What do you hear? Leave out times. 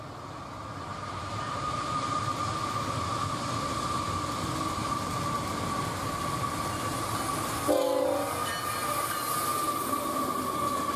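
A CSX freight train of empty rock hopper cars rumbling and clacking past on jointed track.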